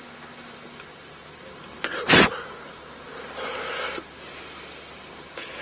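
A single loud, short sneeze close to the microphone about two seconds in, with a softer noise about a second after it, over faint background hiss.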